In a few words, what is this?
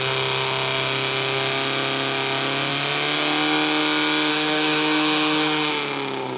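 fire pump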